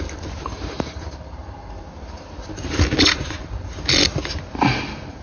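Handling noise: a few short scrapes and rustles, three louder ones in the second half, over a faint low hum.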